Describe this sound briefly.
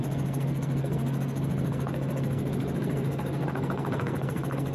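Helicopter running steadily: a constant low hum with a rapid, even rotor chop.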